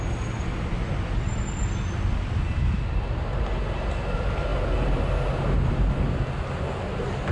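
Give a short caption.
City street traffic noise: a steady low rumble of passing cars and buses.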